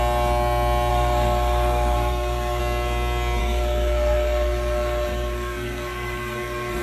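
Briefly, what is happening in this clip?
Corded electric hair clippers buzzing steadily as they cut a man's hair, the buzz rising and falling a little as the clippers move over the head.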